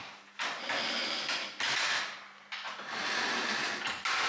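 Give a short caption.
Levers of a mechanical signal-box lever frame being worked by hand to release the set route.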